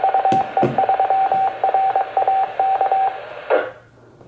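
Repeater received through a mobile radio's speaker: over steady carrier hiss, a single-pitch tone keys on and off in short and long beeps, a Morse code identification sent by the repeater after the transmission. About 3.5 seconds in it ends with a short squelch-tail burst of noise, then the radio goes quiet.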